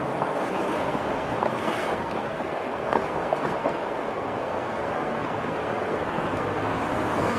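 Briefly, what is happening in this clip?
Nippon Sharyo P865 light-rail cars rolling slowly along yard track, mixed with steady traffic noise.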